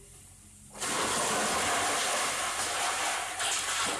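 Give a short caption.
A wood-framed house being pulled down by an excavator: a few sharp cracks of splintering timber.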